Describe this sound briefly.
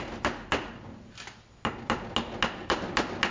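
Impact wrench hammering in repeated bursts of rapid strokes as it undoes the bolts on a BMW differential carrier.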